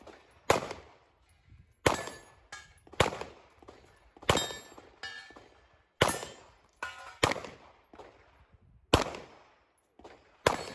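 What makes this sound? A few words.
handgun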